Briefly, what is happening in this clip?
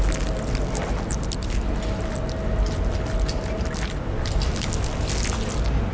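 Wet squishing and sticky clicking of hands being rubbed together, slick with liquid, over a faint steady hum.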